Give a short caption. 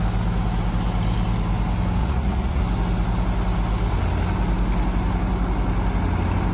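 Swaraj 744 FE 4WD tractor's three-cylinder diesel engine running hard under heavy load as the tractor strains to climb out of deep mud.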